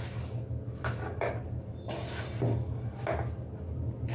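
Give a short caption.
Hand mixing wheat flour and maida with water into a crumbly dough in a plastic bowl: irregular rubbing and pressing strokes, with a few sharper knocks of the hand against the bowl.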